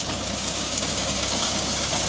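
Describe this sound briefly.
Tractor diesel engine running while a tractor-mounted reaper cuts standing wheat, a dense mechanical noise with a steady low hum.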